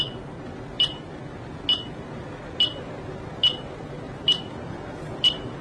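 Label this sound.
ticking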